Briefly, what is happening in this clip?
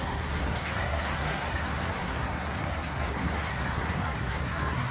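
Steady rush of sea waves washing against a rocky shore, with low rumbling wind noise.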